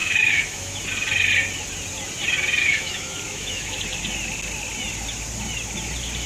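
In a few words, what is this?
bird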